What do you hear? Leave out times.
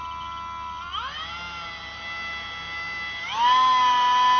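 Parkside Performance PPFBSA 12 A1 brushless rotary tool switched on with a click and running with no bit or load.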